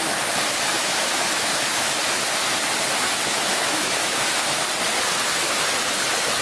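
Shallow stream and small waterfall rushing over rocks: a steady, unbroken water noise.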